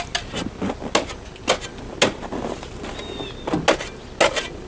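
Snow shovel chopping and scraping at packed snow around a truck tire: a run of sharp strikes about every half second, with a pause of a second or so in the middle.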